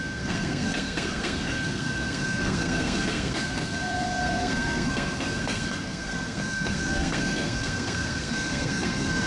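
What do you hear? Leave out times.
Freight train's coal cars rolling past: a steady rumble of steel wheels on rail with rapid clicking over the rail joints. A thin, steady high tone sounds throughout.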